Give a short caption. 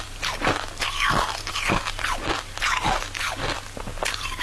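Close-up crunching as a person bites and chews mouthfuls of green-tinted crushed ice, with many irregular crisp crunches.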